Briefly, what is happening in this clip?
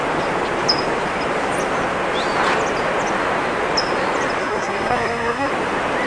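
Steady hiss of distant surf breaking on the beach, with small birds chirping briefly now and then and a couple of faint clicks.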